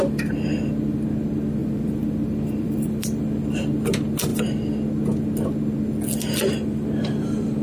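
Small metal scraper picking and scraping at peeling wood veneer on a particle-board desk, giving a few brief, scattered scratches and clicks. A steady low hum runs underneath.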